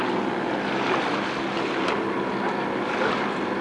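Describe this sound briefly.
Watercraft engine running steadily at constant speed, over rushing water and wind on the microphone.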